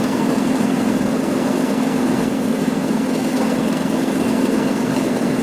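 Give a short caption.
Class 37 diesel-electric locomotives idling at a standstill: the English Electric V12 engines give a loud, steady drone that does not change.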